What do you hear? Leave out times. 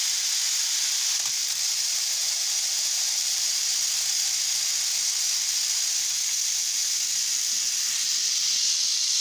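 Steady high hiss, with now and then a faint click from the plastic gears and joysticks of a hand-operated robotic arm kit being worked.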